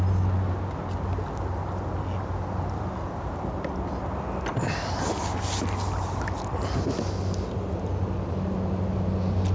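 A small skimmer bream splashing and water streaming off a landing net as the fish is lifted out, in a short flurry about four and a half to five and a half seconds in, over a steady low hum.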